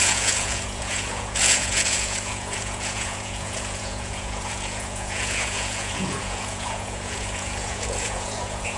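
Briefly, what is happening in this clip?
A clear plastic bag of fish heads crinkling and rustling as hands open it and dig into the wet contents.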